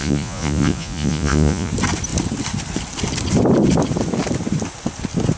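A Holsteiner gelding's hoofbeats as it canters on dry, dusty dirt, an irregular run of dull thuds. They are loudest about three and a half seconds in, as the horse passes close.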